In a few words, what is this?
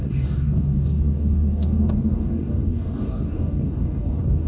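car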